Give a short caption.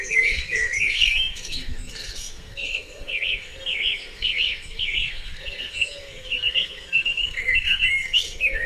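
Dawn chorus: several birds singing and chirping at once, overlapping high calls and trills.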